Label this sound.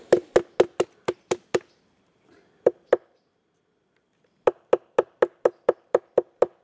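stick pounding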